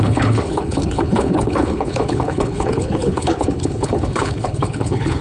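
Several goat kids suckling at once from bottle nipples on a multi-bottle feeding stand: a fast, uneven run of sucking clicks.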